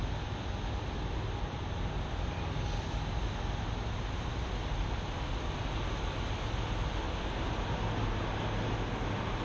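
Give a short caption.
Steady low rumble of idling diesel semi-truck engines.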